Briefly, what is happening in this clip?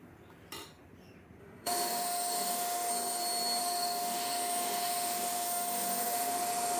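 Powermatic table saw running steadily.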